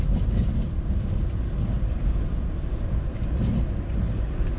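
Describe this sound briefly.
Steady low rumble of a van's engine and cab, heard from inside the cab.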